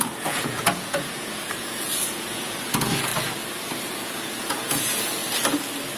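A hose nozzle knocking and scraping against a sheet-metal pocket, with scattered light knocks over a faint steady hiss.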